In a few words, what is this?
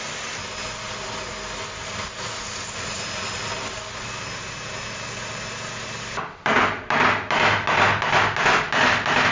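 hammer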